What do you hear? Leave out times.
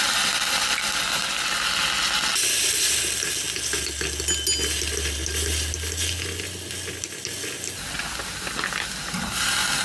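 Plastic zip bag of frozen mixed seafood crinkling and rustling with sharp clicks as it is handled.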